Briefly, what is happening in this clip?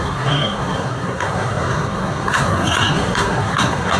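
A 2x2 plastic puzzle cube being turned quickly by hand in a speedsolve.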